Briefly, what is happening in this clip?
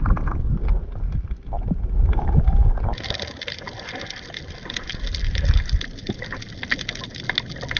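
Underwater sound on a coral reef.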